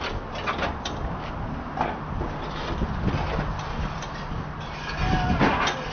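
Metal clanking and scraping from tractor body parts being pulled loose and handled: a run of uneven knocks and rattles over a steady low hum.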